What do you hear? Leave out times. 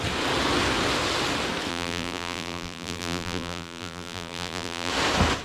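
Woven plastic feed sacks and bags rustling and scraping as they are handled.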